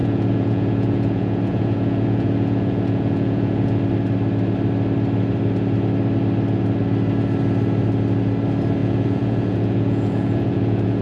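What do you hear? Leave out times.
Cat motor grader's diesel engine running steadily, heard from inside the cab: a constant low drone that does not change in pitch or pace.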